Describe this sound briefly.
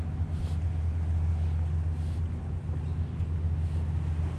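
A steady low engine drone that holds one pitch throughout.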